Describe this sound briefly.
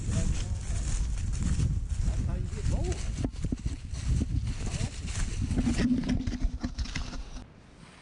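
Several people's footsteps crunching and shuffling through dry fallen leaves on a forest trail, over a heavy low rumble on the microphone.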